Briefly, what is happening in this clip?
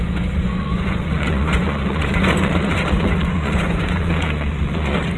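Vehicle engine running steadily while its tyres roll over a dirt and gravel road, with scattered small knocks and clicks, heard from inside the cabin.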